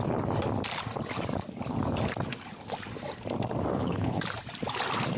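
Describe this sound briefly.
Wind buffeting the microphone and sea water washing against a small outrigger fishing boat, with scattered short knocks and rustles from a gill net being handled.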